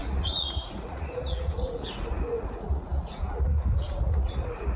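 A pigeon cooing in a repeated phrase of low, rounded coos, with small birds chirping high above it. A few low thumps sit underneath.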